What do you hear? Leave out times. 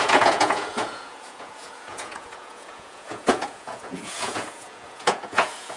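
Plastic dryer drum and housing parts clattering and knocking as they are handled and fitted back together.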